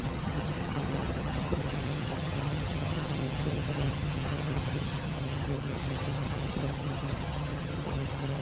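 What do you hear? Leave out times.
River express boat's engine running steadily under way, a low steady hum, with water rushing along the hull and wind buffeting the microphone.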